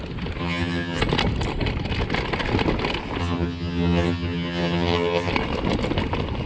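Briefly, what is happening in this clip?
Vitus Sommet 29 mountain bike riding down a rough trail: tyres rumbling over dirt and roots with frequent knocks and rattles from the bike, and wind buffeting the chest-mounted microphone.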